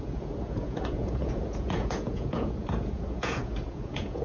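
A handful of faint, sharp clicks and taps from hands handling a leather purse and working at its closure, starting about two seconds in.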